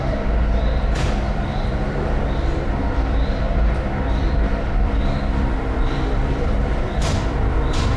rewriting 18 textual fragments, written at Karl Liebknecht Straße 11, Berlin, part of ”Sitting by the window, on a white chair. Karl Liebknecht Straße 11, Berlin”
window, typewriter, evening yard ambiance